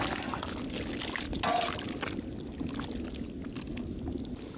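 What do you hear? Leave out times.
Brinjal curry gravy bubbling in a cooking pot.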